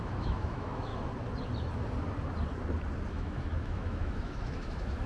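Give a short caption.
Street ambience: a steady low rumble of traffic.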